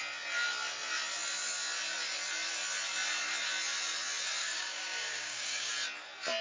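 Saw cutting through wood with a steady rasp and a faint hum underneath. It stops suddenly about five and a half seconds in, followed by a single short knock.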